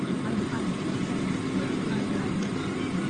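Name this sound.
engine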